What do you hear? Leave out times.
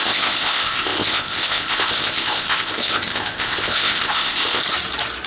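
Camdex automatic ammunition machinery running, with brass cartridge cases clinking and clattering continuously over a steady motor hum.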